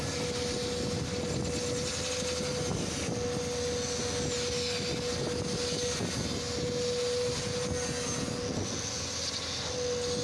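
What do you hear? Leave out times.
Heavy diesel machinery running steadily: a JCB excavator's engine as it crawls through mud, with a running generator set nearby. A constant whine sits over the engine drone and drops out briefly a few times.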